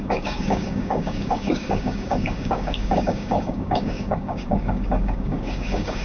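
Wet chewing and lip-smacking of a person eating a ripe mango, biting and sucking the flesh off the peel: a quick, irregular run of small smacks and clicks.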